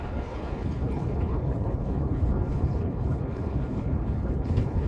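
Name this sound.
goose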